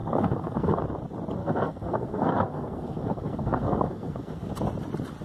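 Strong wind buffeting the microphone: a gusty rushing noise that swells and fades over and over.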